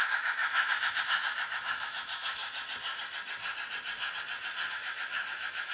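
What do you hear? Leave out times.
H0 Märklin model steam locomotive and passenger coaches running on track: a steady whirring rattle of motor and wheels.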